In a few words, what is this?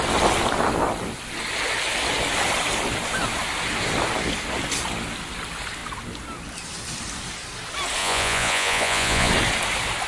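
waves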